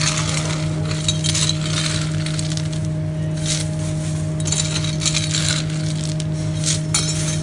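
Frozen shrimp clinking and rattling against a metal scoop and each other as they are scooped into a crinkling plastic bag, in irregular bursts of small clicks. A steady low hum runs underneath.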